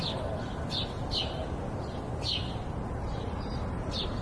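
Birds chirping: about five short, high chirps that drop in pitch, spaced irregularly, over a faint low background rumble.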